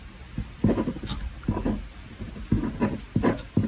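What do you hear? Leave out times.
Pen writing on paper: a faint series of short, irregular scratching strokes as figures are written.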